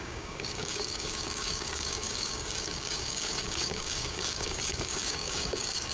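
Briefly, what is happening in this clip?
Geared hand winder whirring as it winds the twisted rubber motor of a rubber-powered free-flight model plane, in two spells (a short one.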